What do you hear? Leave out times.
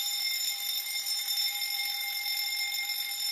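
Fire alarm bell set off by pressing a manual call point during a system test.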